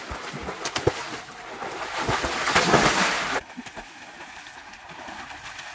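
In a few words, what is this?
water splashing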